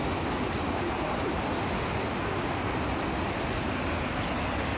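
A mountain stream rushing over rocks: a steady, even rush of water.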